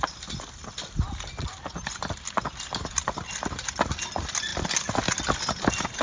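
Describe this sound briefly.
Hoofbeats of a team of three draft horses hitched abreast, clip-clopping on a paved road and growing steadily louder as the team comes closer, with faint jingling of harness hardware.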